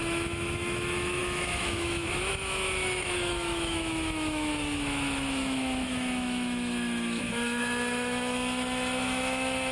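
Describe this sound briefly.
Kawasaki Z1000's inline-four engine at high speed on track, its pitch sliding down and climbing again, broken by several quick gear changes. Heavy wind rush runs over it.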